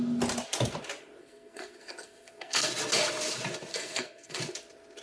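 An electric kitchen oven being loaded: the oven door opened and the metal wire rack rattling and sliding, loudest about three seconds in, with a few sharp clacks.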